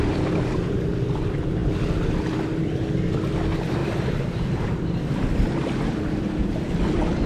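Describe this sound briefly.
A motor hums steadily under a rush of wind buffeting the microphone.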